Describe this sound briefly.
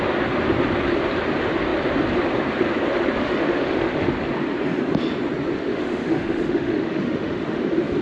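Steady rush and gurgle of creek water in a rock pool, with small splashes and lapping from a swimmer.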